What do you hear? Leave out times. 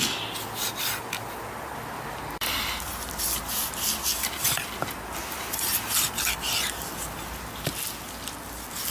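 Large kitchen knife cutting raw poultry on a wooden chopping block: about five sharp knocks of the blade striking the wood, spread out, with quieter cutting and scraping between them.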